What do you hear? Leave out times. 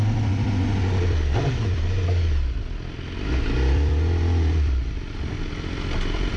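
BMW S1000RR inline-four engine heard from on the bike.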